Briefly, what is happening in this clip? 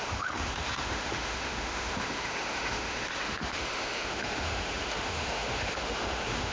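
Shallow, stony river flowing with a steady rush, over which come irregular clicks and crunches of footsteps on loose river cobbles.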